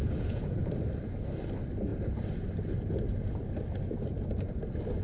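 Fishing boat's motor running steadily while trolling, a continuous low rumble with wind buffeting the microphone.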